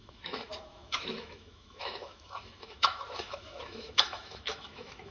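A gorilla chewing a mouthful of raw red pepper: short, irregular crunching sounds about every half second, with a few sharper clicks.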